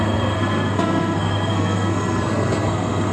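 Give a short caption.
Helicopter cabin noise in flight: a steady low hum from the rotors and engine with several steady high whining tones over it.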